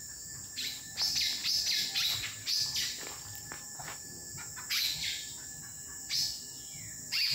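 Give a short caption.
Small birds calling with short, sharp, falling chirps, many coming in quick runs, over a steady high-pitched insect drone.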